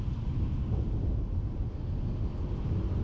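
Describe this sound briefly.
Steady wind rush on the microphone of a moving motor scooter, with its small engine running underneath.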